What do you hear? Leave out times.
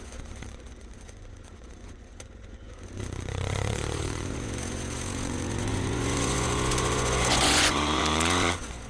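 BMW F800ST's parallel-twin engine through a Blue Flame twin-port exhaust with both baffles in, heard from the bike while riding.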